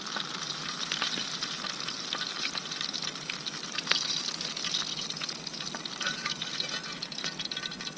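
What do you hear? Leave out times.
Oil sizzling in a frying pan where perch have been fried, with sharp metal clicks and scrapes as a knife works in the pan.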